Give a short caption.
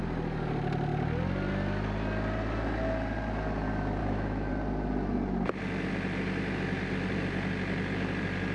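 Compact tractor's diesel engine running.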